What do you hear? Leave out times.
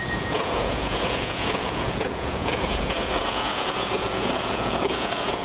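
Peanut roaster machine running: a steady, loud rushing noise.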